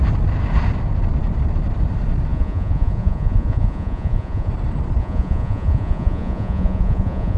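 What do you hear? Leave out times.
Freight train rumbling steadily, unseen on the tracks.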